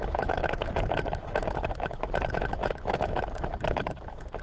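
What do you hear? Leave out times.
Riding a bicycle on a gravel trail.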